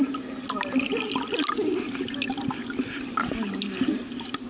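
Water heard underwater in a swimming pool: muffled sloshing and bubbling, with scattered clicks and pops.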